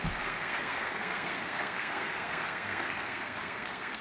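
Audience applauding, a steady patter of clapping that dies away near the end.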